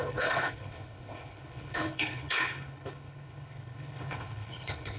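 An aluminium pot and its lid handled, and a metal spatula stirring cooked rice: a brief scrape, then several sharp metallic clinks, the loudest about two and a half seconds in, with a low steady hum underneath.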